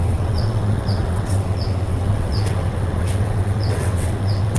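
Short, high chirps repeating irregularly, roughly once or twice a second, over a steady low hum, with a few soft bumps from the phone being handled.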